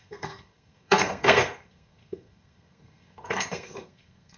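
Spatula clinking and scraping against a pan and a china plate as meat is lifted out of the sauce, in several short bursts, loudest about a second in.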